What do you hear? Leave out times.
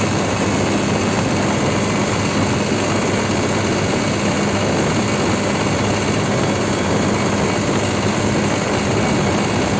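New Holland 3630 Super Plus tractor's three-cylinder diesel engine running steadily at road speed, heard from the driver's seat.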